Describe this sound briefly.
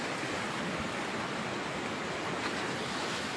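Muddy flash flood (debris flow) rushing past, carrying wreckage; a loud, steady rushing of water.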